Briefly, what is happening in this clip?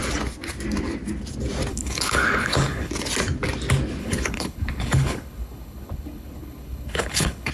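Pokémon trading cards being flipped through by hand, one at a time: faint scattered clicks and rustles as the cards slide and snap against each other.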